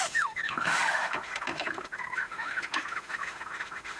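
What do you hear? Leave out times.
Cordless electric screwdriver driving screws into the edge of a chipboard panel.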